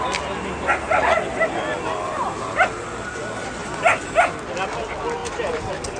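A dog yapping in short, sharp barks, five in all, with the loudest pair close together about four seconds in, over crowd chatter. At the start a siren's falling wail fades away.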